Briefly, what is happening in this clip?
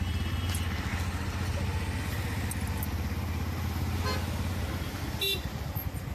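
Auto-rickshaw engine running steadily with a low drone, heard from inside its open cabin amid street traffic.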